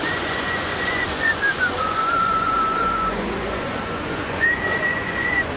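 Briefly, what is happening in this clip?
Someone whistling a simple phrase of held notes, a high note stepping down to a lower one.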